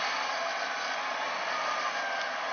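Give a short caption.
John Deere crawler tractor working under load pulling a seven-furrow mounted plough.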